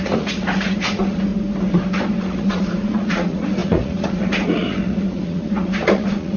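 Clicks, rustling and a few knocks from someone rummaging in a car's back seat through the open rear door, over a steady low hum.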